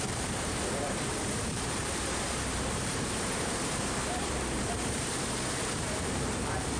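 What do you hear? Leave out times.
Churning, rushing water in a motor launch's wake, a loud steady wash, with the boat's engine running steadily underneath.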